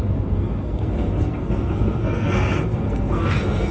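Steady low rumble of heavy machinery with a droning hum, and two brief higher hissing sounds in the second half.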